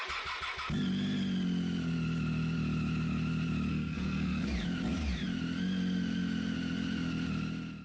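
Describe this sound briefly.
Motorcycle engine being started.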